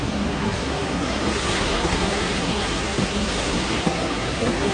Tsukiji Market, Chome Tsukiji, Chūō-ku, Tōkyō-to, Japan - Trying to find a way out...
This recording was made later on, when we were trying to get out of the market complex; I simply held my recorder at my side and attempted to capture some of the madness of all the tiny whizzing carts coming past us at speed from all directions; they are little stand-up carts that are motorised, with space on the back for lots of boxes, and they go at speed and are very nifty. The traffic rules of the fish market are somewhat freestyle so as novices we mostly just tried to keep our wits about us, find a way through, and not get gunned down by the amazing little fish market vehicles.